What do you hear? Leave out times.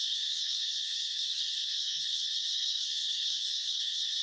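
A loud, steady, high-pitched chorus of calling animals that never breaks.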